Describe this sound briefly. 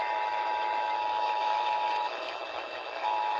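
Emergency Alert System attention signal.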